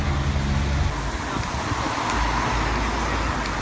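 Street traffic: a vehicle engine idling with a steady low hum that cuts off abruptly about a second in, then the even noise of passing road traffic.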